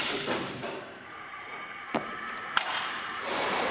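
Sharp clicks and knocks at a 10 m air-pistol range, the first ringing out as the sound begins, then a few single clicks. About three and a half seconds in, this gives way to the steady wash of water in an indoor swimming pool.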